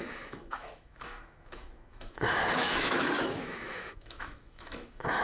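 Scattered knocks and clicks of a steel plate and tools being handled in a small room while the plate is worked for bending. About a second of rough rustling noise comes near the middle, and a shorter burst comes near the end.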